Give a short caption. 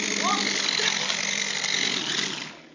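Small electric motors of a remote-control stunt car whirring loudly as it drives and spins, its wheels rattling on a wooden floor.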